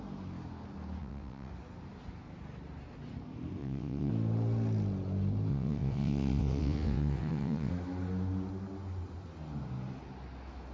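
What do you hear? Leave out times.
Traffic passing on a wet street, with tyres hissing over the wet road.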